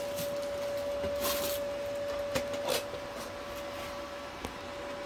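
A new welding helmet being handled: a brief rustle about a second in and a single sharp click about two and a half seconds in, the loudest sound, over a steady low hum.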